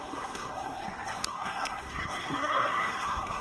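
Several men's voices calling out long, drawn-out cries of 'Allahu Akbar', overlapping at different pitches.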